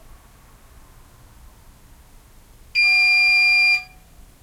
Washing Machine Finish Beep
Washing machine unlocks the door and beeps three times to indicare the end of the cycle.